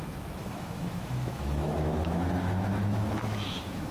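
A low engine hum swells from about one and a half seconds in and fades near the end, as of a motor vehicle passing. Two faint high ticks sound over it.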